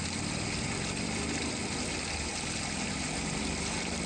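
Garden-hose water running steadily into a plastic ice-cube-tray water dish as the automatic waterer fills it extra long, letting it overflow. A steady rush with a faint low drone underneath.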